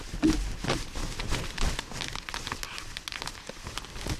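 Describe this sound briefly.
Irregular crackling and snapping of a stick nest, with feathers brushing, as a pair of black storks mate on it, the male flapping his wings on the female's back.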